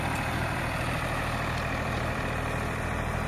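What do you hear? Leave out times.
Sonalika tractor's diesel engine running steadily under load while driving a rotavator through soil.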